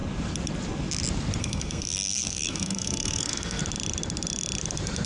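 Shimano Miravel 1000 spinning reel clicking and whirring in runs of rapid fine ticks while a hooked trout is played on light 2 lb line.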